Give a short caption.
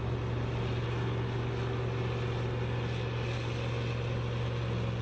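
Case 2294 tractor's six-cylinder turbo diesel and a self-propelled forage harvester running together under load while chopping maize into a forage wagon, a steady heavy diesel drone.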